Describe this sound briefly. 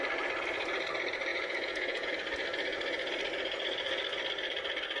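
Simulated diesel-locomotive engine sound from a model-train DC controller's built-in sound module, played through its small speaker, mixed with the HO-scale CC201 model locomotive running on the track.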